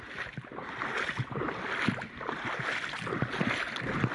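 Shallow creek water splashing and sloshing in many small, irregular splashes as a hooked smallmouth bass is brought in and the angler wades.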